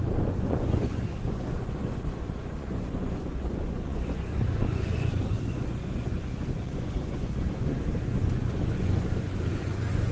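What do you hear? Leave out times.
Motorcycle ride through city traffic: a steady low rumble of engines and road noise, with wind buffeting the microphone.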